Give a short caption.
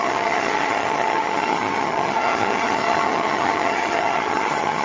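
Bissell Pet Pro upright carpet washer running steadily with a constant motor whine.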